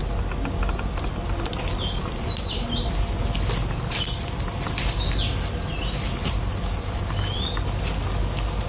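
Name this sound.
campfire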